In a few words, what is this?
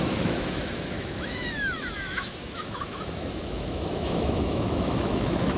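ocean waves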